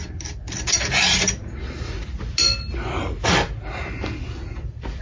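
A last short rasp of a round chainsaw file on a chain tooth about a second in, then a sharp metallic clink that rings briefly, followed by a couple of knocks as the file is lifted off the chain.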